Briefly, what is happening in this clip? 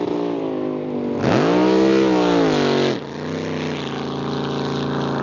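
Drag-racing boat engines. A race engine runs with a rough, lumpy clatter.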